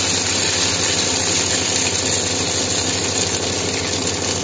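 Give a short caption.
Urad and moong dal batter fritters deep-frying in a kadhai of hot oil: a steady sizzle.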